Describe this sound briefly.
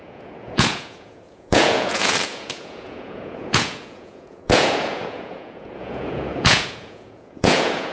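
A large 20 mm Roman candle firing shot after shot.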